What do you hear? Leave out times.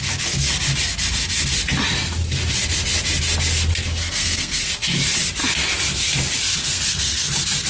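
Sponge scrubbing the inner plastic walls of a refrigerator: steady, rough rubbing strokes.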